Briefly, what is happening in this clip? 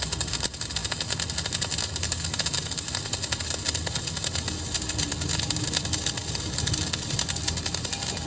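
CO2 MIG welding arc crackling steadily and without a break as the first (root) pass of a vertical-up weld is run.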